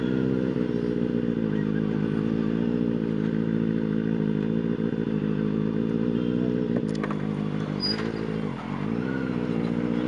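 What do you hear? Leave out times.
Benelli 600i inline-four engine through a loud aftermarket IXIL exhaust, ridden in traffic. The engine note repeatedly climbs as the throttle opens and falls back as it closes.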